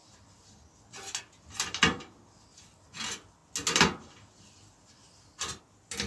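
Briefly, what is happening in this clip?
A spoke key turning the spoke nipples of a bicycle wheel being tensioned in a truing stand: a series of about seven short, irregular clicks and creaks from the key, nipples and spokes.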